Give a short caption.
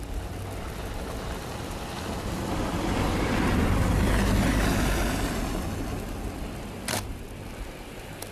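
Diesel railcar engine pulling away.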